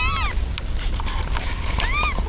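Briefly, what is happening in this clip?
Cat mewing: three short, high-pitched calls that rise and fall in pitch.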